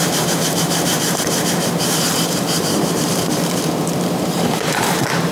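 Table salt pouring from a cardboard box onto pork skin: a steady gritty hiss for about four seconds, followed by a few light taps near the end.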